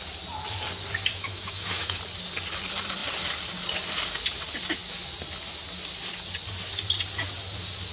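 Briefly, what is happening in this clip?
Forest background with a steady high hiss, broken by faint scattered clicks, rustles and short squeaks from monkeys climbing and swinging through tree branches.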